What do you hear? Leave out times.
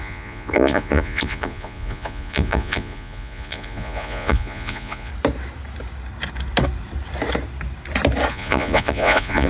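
Irregular small clicks, ticks and clatter of a screwdriver and fingers working at the hard plastic housings and connectors of a 2007 Honda Fit's steering column, pushing a part down to free it, over a steady low rumble.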